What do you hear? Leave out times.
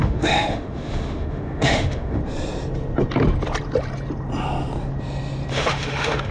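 A man breathing hard in repeated puffs while a landed tarpon splashes in the water.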